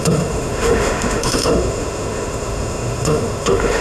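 Metal tongs clicking and clacking against a grill grate as chicken pieces are shifted about, about half a dozen sharp clicks with the loudest near the end. A steady high insect trill runs underneath.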